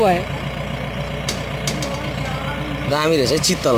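Safari jeep's engine idling, a steady low hum, with people talking over it at the start and again from about three seconds in.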